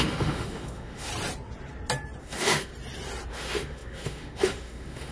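Metal pizza peel scraping and sliding across a metal pizza-oven floor as it scoops up a pizza, in several short, irregular scrapes.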